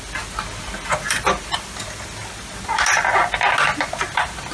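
Scattered light clicks and scrapes of the plastic scale-lamp sockets and bulbs being handled and twisted inside a 1970s Pioneer TX-8500 II tuner's open chassis, busiest about two and a half to three and a half seconds in.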